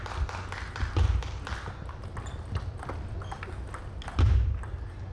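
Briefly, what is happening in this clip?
Table tennis rally: sharp clicks of the celluloid ball striking paddles and the table in quick succession, with several low thuds of players' footwork on the floor.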